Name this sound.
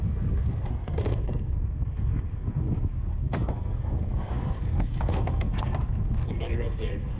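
outboard motor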